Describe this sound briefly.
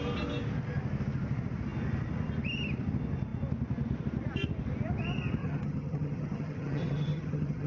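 Many motorcycle and scooter engines running together at low speed in a procession, a dense steady rumble, with people's voices calling over it.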